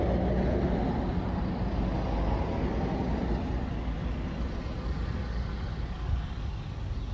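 A road vehicle going by. Its engine noise and rumble peak about half a second in, then slowly fade away.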